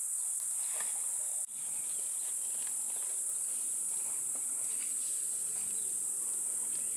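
Steady, high-pitched drone of insects in the dry bush, broken off for an instant about one and a half seconds in.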